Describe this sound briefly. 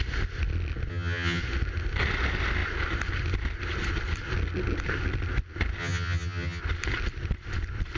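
Telemark ski running through powder snow, heard from a camera mounted on the ski.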